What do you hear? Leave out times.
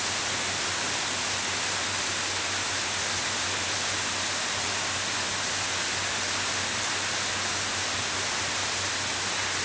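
Steady, unbroken rushing noise of running water in a koi holding tank, with a low hum underneath.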